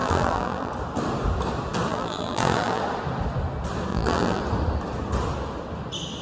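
Squash ball struck by rackets and smacking off the court walls and floor during a rally: sharp knocks roughly once a second, ringing in the hall. Short high squeaks of court shoes on the wooden floor come twice, a bit before halfway and near the end.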